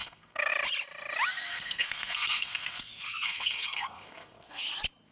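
Pet parrots, an Indian ringneck parakeet and a quaker parrot, chattering: spells of squeaky, rising and falling calls mixed with sharp clicks, with a short pause about half a second in and another near the end.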